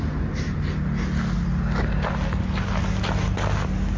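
WSK motorcycle's small two-stroke engine idling steadily, with scattered light clicks and footsteps over it.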